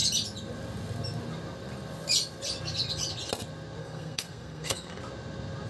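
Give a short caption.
Stick (arc) welding on a steel mesh grid.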